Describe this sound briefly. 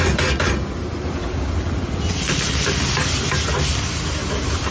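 Metal ladle knocking and scraping against a steel frying pan in quick runs, stirring egg bhurji into a simmering masala gravy, with a steady hiss from the pan in a gap between the runs.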